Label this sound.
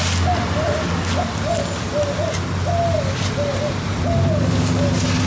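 vehicle engine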